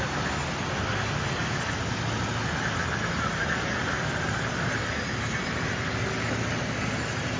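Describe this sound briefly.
Large band sawmill running and cutting lengthwise through a big log: a steady low drone with scattered light ticks.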